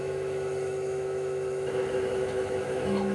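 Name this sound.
milling machine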